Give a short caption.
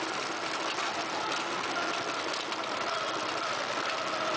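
Yamaha FZ16's single-cylinder engine running at highway speed under a steady rush of wind and road noise.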